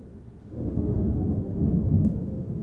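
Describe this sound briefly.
Thunder.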